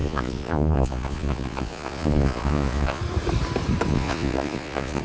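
Running footsteps on paving and concrete steps, irregular thumps with handling noise from a handheld camera, over wind rumbling on the microphone.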